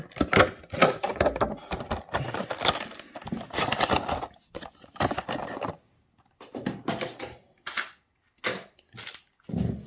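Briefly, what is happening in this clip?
Clear plastic blister tray crackling and clicking as a diecast model car is pressed back into it and the tray is pushed into its cardboard box: a run of irregular crackles and clicks with short pauses.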